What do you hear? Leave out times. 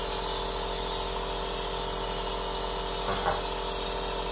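Compressor nebulizer running with a steady mechanical hum, several fixed tones over an even hiss.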